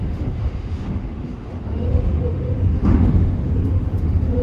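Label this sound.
freight train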